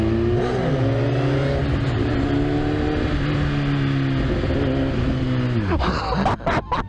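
Sport motorcycle engine accelerating hard: its pitch climbs, drops at a gearshift about a second in, then holds high revs. About six seconds in the revs fall off, followed by a run of short sharp cracks.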